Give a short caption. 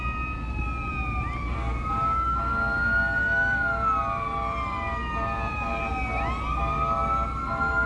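Fire engine and ambulance sirens wailing as the units respond along a road.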